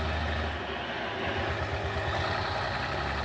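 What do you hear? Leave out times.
Diesel engine of a Lima Model 65-T cable dragline working hard as it drags a log out of a pond.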